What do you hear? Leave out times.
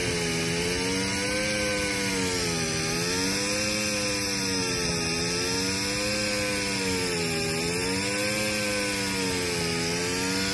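Portable in-situ crankpin grinding machine running on a Yanmar S185L-ST crankshaft, regrinding a crankpin damaged by a bearing failure.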